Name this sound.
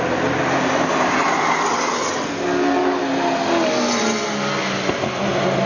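race car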